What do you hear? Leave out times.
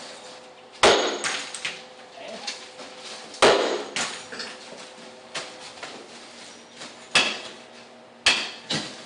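Sledgehammer striking a concrete floor slab, about six hard blows at uneven intervals, with lighter knocks and the clink of broken concrete pieces between them.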